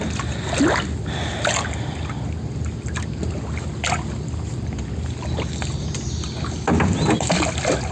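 Water lapping against a fibreglass canoe with a few small splashes and knocks as a rope is hauled in to lift a submerged mesh bag of live shrimp, and a cluster of louder splashes about six and a half seconds in as the bag nears the surface.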